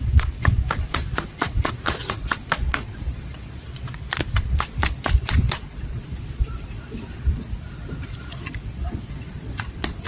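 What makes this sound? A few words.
wood chopping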